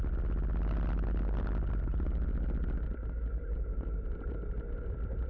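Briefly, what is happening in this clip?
Quad bike (ATV) engine running under way across sand dunes, loud and close to the camera mounted on the machine, mixed with wind rushing over the microphone.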